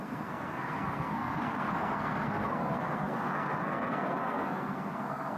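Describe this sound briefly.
A passing vehicle.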